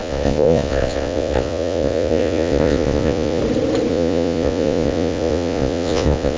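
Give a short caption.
Suction-side automatic pool cleaner running on the pool floor, heard underwater.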